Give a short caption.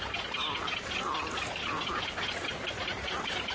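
Mixed waterbird breeding colony of spoonbills, little egrets and cormorants: a fast, even ticking clatter of nestlings begging to be fed, with scattered calls over it.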